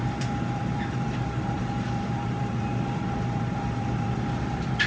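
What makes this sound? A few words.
medical equipment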